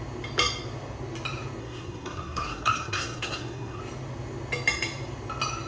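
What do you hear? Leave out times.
Metal spoon scraping and clinking against a metal measuring cup, over a dozen irregular sharp clinks, as the last of the pumpkin puree is scooped out.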